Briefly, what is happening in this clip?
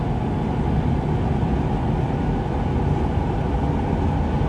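Steady road and engine rumble inside a moving pickup truck's cab.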